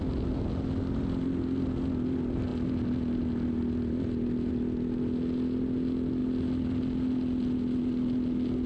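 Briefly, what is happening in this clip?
Onboard sound of a Briggs & Stratton LO206 single-cylinder four-stroke kart engine running hard at high revs, its pitch holding nearly steady with slight dips and rises.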